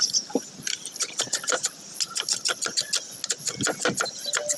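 Small live fish flipping and jumping in a plastic bucket and against the mesh of a trap net, making a quick, irregular patter of sharp taps and clicks, several a second.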